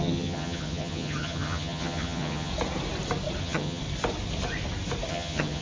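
Kitchen knife chopping shallots on a plastic cutting board: sharp taps of the blade on the board, about twice a second through the middle and latter part, over a steady low hiss.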